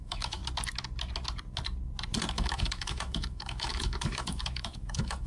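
Typing on a keyboard: rapid, irregular key clicks with a brief pause about one and a half seconds in, over a low steady hum.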